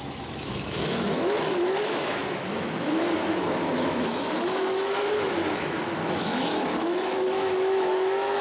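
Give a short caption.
Drift cars' engines revved hard and held high while the cars slide sideways, with tyres screeching and smoking.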